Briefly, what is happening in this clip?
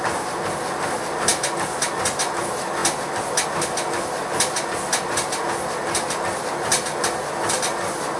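A treadmill runs under a runner: the belt and motor make a steady rumble, with rhythmic footfalls landing on the deck.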